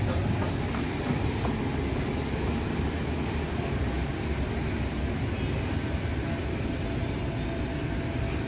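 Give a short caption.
A steady low rumble of outdoor ambient noise.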